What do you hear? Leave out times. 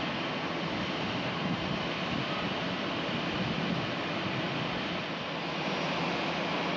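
Jet airliner engines running at low power on the apron, a loud steady rush with a high whine.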